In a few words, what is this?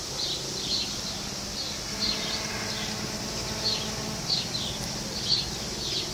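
bird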